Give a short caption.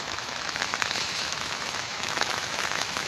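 Steady rain falling on a wet tarmac path and its puddles: an even hiss of dense, fine pattering drops.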